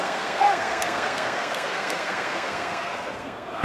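Steady football-stadium ambience on a match broadcast: an even wash of background noise, with a faint shout under a second in.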